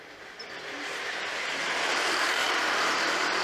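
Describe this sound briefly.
A car passing close by in a narrow street.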